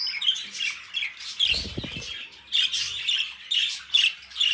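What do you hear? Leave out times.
Budgerigars chattering.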